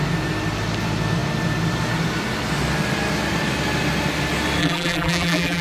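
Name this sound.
forklift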